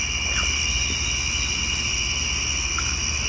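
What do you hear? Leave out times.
Steady night chorus of crickets, a continuous high trilling at two pitches, over a low steady rumble.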